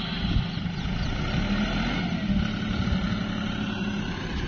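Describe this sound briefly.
Farm tractor engine running steadily as the tractor, carrying a pole-digging auger rig, crawls through a muddy field.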